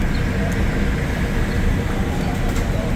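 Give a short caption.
Outdoor street ambience: a steady low rumble with faint, indistinct voices of people nearby.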